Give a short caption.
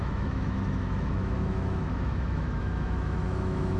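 The M50B25 2.5-litre inline-six of a 1993 BMW E36 325i, running through tubular headers and an aftermarket exhaust, heard from inside the cabin while driving.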